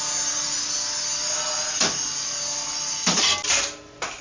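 Small electric motor and rotor of a Griffin Helo-TC toy RC helicopter running with a steady whine and hiss. There is one sharp knock about two seconds in, then a clatter of knocks a little past three seconds, after which the motor sound drops away.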